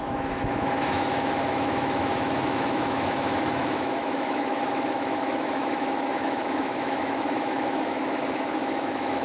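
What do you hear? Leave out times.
Air-fed paint spray gun hissing steadily as it sprays basecoat, over a steady machine hum.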